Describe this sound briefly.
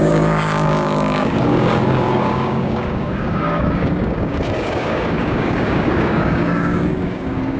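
Racing car engines coming through a corner one car after another, each accelerating out of it with stepwise rises in pitch as it shifts up through the gears, the sound swelling and fading as each car passes.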